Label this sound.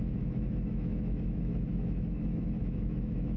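engine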